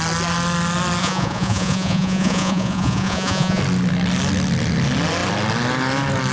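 Several compact front-wheel-drive demolition derby cars' engines revving together, their pitch rising and falling over and over as the cars are driven in the pit.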